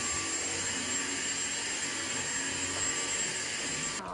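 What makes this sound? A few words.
water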